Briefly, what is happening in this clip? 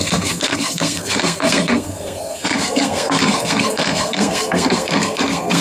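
Wooden spatula scraping and stirring flattened rice (aval) in a nonstick pan as it roasts in ghee: a quick run of rustling scrapes.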